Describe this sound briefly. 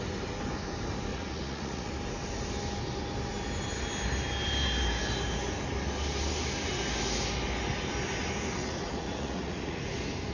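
Jet aircraft engines running.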